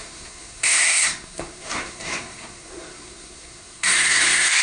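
Small cordless electric screwdriver whirring in three short bursts: one at the start, one about a second in, and one near the end. It is working the AIO radiator's mounting screws in a PC case's top panel. Faint clicks fall between the bursts.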